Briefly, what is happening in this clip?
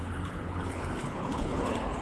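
Road traffic.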